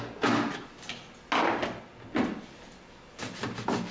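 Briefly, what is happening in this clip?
Kitchen cleaning sounds: a cloth rubbing over a coffee machine, with a string of hard knocks and clatters as its parts are handled and set down.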